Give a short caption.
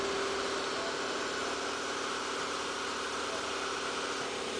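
Automated foil cutting and separation machine running: a steady hum at one pitch over a constant hiss, unchanging throughout.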